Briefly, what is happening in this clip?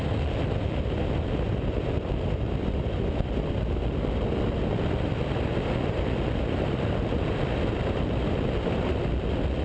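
Mazda MX-5 Cup race car's four-cylinder engine running hard at track speed, largely covered by a steady rush of wind over the camera mounted outside the open cockpit.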